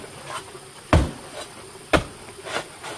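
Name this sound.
machete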